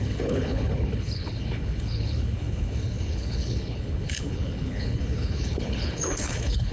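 Outdoor street ambience with wind rumbling on the microphone and a few sharp clicks, the clearest a little past halfway through.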